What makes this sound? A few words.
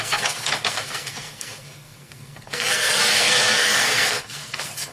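knife cutting paper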